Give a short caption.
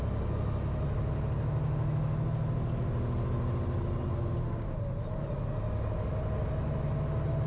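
Semi truck's diesel engine pulling hard through the gears, heard from inside the cab. A high whine climbs with the revs in each gear and drops sharply at each upshift, about three shifts in all.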